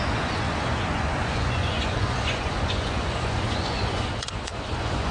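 Outdoor ambience: small birds chirping faintly here and there over a steady low hum, with two quick sharp clicks near the end.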